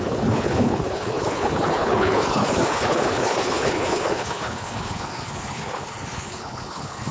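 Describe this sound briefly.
Wind buffeting the microphone of a camera carried on a moving road bike, a rushing noise with a fluttering low rumble over a wet road.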